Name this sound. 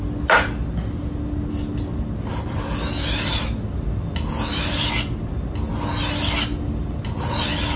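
whetstone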